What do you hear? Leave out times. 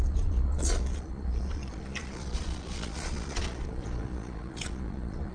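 A person chewing stuffed collard green rolls (kara lahana sarması) close to the microphone.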